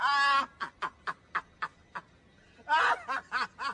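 A man laughing hard. There is a loud burst first, then rapid short "ha"s about four a second, and a second loud burst about three seconds in that again breaks into quick rhythmic "ha"s.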